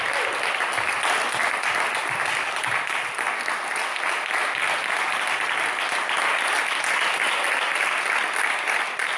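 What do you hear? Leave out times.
Audience applauding, a dense, even applause.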